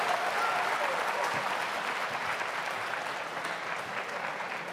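Audience applauding, the clapping slowly dying away and thinning to a few separate claps near the end.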